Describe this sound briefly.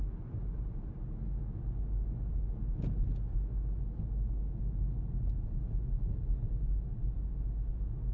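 Steady low rumble of road and engine noise from a car driving along, heard from inside the cabin.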